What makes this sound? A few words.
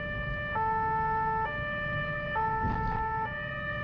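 siren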